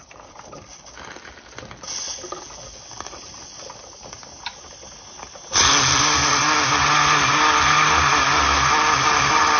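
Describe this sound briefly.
Tefal pressure cooker venting steam through its lid valve to release pressure.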